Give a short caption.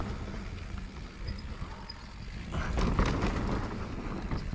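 Mountain bike riding down a rough dirt trail: a constant rumble and rattle from tyres and bike over the bumps, with many sharp knocks and wind buffeting the microphone.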